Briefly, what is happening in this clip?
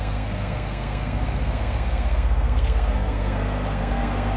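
Engine of a heavy road vehicle, such as a truck or bus, running in the street.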